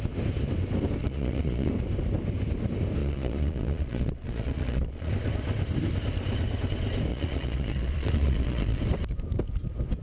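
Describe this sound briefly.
Wind buffeting the microphone of a camera mounted on a moving motorcycle, with the bike's engine running underneath as it rides slowly.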